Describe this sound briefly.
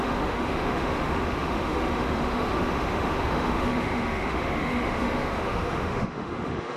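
Scania diesel engine of a Modasa Zeus 3 double-decker coach idling steadily: a loud, even mechanical drone with a deep rumble underneath.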